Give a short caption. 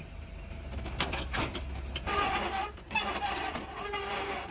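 Doosan DX60-9C 6-ton mini excavator running its diesel engine with a steady low hum while the hydraulics move the boom and arm.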